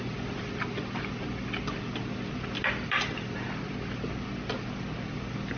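Close-miked eating sounds: chewing with small scattered mouth clicks and two sharp smacks about two and a half seconds in, over a steady low room hum.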